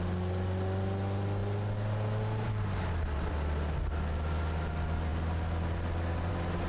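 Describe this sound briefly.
Model A Ford coupe's engine pulling the car down the road, heard from inside the cab. The revs climb.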